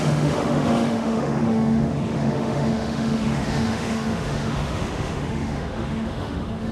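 Motorboat engines running in a steady drone that dips slightly in pitch at the start, over wind on the microphone and rushing surf.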